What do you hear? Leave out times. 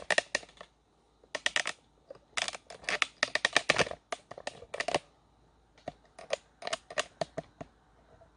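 Handling noise: several bursts of quick clicks and rattles with short pauses between them, as computer gear and cables are moved about on a desk.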